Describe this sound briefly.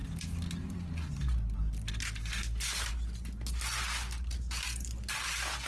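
Plastic CD jewel cases, discs and other brittle plastic media cracking and crunching under stomping cowboy boots on a hard tiled floor.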